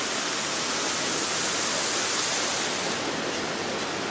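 Steady rushing noise of wind and sea surf on an open beach. The highest part of the hiss drops away about three seconds in.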